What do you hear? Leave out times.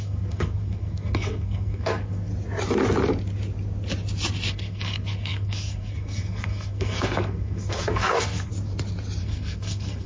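Paper and cardboard rustling and crinkling with light taps and knocks as items are handled and lifted out of a tissue-paper-lined cardboard box.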